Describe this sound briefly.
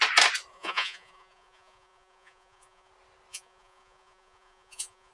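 Small neodymium magnetic balls clicking as they are snapped together and pulled apart between the fingers: scattered sharp clicks.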